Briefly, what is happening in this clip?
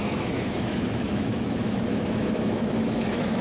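Automatic car wash heard from inside the car's cabin: a steady rush of water spray and wash machinery over the bodywork and glass.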